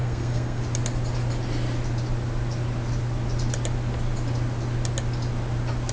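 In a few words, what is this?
computer mouse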